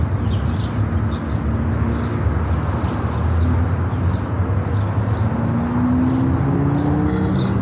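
Outdoor street ambience: small birds chirping in short, irregular calls over a steady low rumble of traffic.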